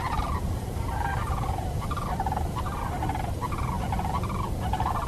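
Duck calling in a steady series of short, arched notes, about two a second, over a low rumble.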